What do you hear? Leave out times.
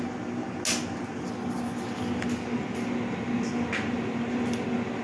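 A faint, steady low hum with a few light clicks.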